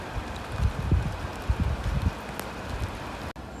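Outdoor ambience: a steady soft hiss like light rain, with irregular low thumps on the microphone and a single faint tick about two and a half seconds in. The sound cuts off abruptly just before the end.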